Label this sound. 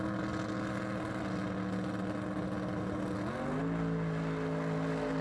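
race car engine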